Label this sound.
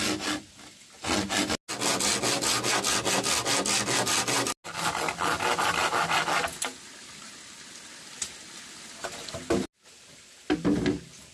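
machete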